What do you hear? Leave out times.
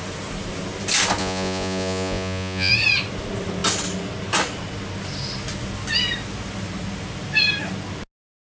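Domestic cat giving three short, high meows, spread through the clip, amid sharp knocks and rattles of a wire cat cage as a cat climbs it.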